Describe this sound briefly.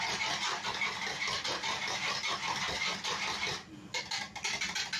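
Eggs and milk being hand-beaten in a plastic measuring jug for an egg custard.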